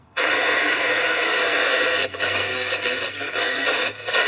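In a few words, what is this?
CB radio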